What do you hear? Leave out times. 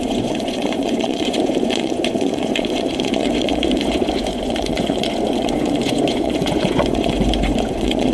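Steady, even motor whir with a fast fine rattle, heard muffled underwater through a camera housing, likely from the platform's drive motors as it moves over the seabed.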